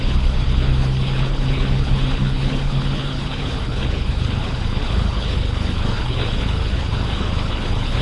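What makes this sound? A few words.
machine rumble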